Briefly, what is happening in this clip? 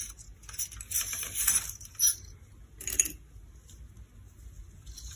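Hands working jute twine and thin craft wire over paper: on-and-off scratchy rustling and scraping, with a few sharp clicks.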